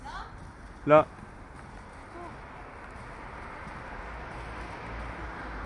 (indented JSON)
{
  "title": "Newhaven, Sussex de l'Est, Royaume-Uni - BINAURAL Arriving at B&B",
  "date": "2013-08-08 23:29:00",
  "description": "BINAURAL RECORDING (have to listen with headphones!!)\nWe are arriving at night at the B&B with our bikes",
  "latitude": "50.79",
  "longitude": "0.05",
  "altitude": "25",
  "timezone": "Europe/London"
}